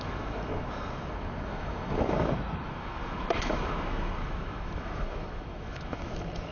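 Longboard wheels rolling on asphalt amid city traffic. A short swell of noise comes about two seconds in, and a single sharp knock about three and a half seconds in.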